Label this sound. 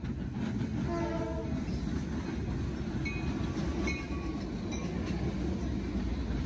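train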